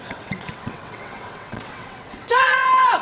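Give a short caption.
Badminton play: sharp racket strikes on the shuttlecock and footfalls on the court floor.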